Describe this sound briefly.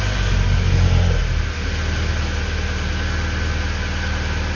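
Volkswagen Golf R's 2.0 litre turbocharged four-cylinder engine starting on its first start after a new cam follower and the high-pressure fuel pump have been fitted.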